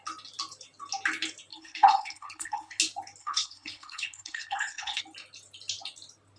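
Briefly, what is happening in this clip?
A cat lapping water from a plastic basin.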